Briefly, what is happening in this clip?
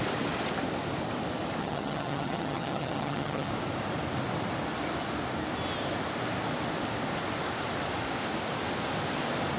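Sea surf breaking and washing up over sand and rocks: a steady rush of water that swells louder a few times as bigger waves come in.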